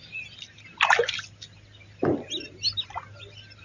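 Two small splashes as a frog lure is twitched on the water's surface, about a second in and again just after two seconds, with faint bird chirps.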